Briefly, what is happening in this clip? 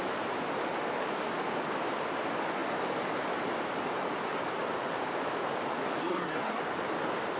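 Shallow river rushing over rocks and riffles: a steady, even rush of running water.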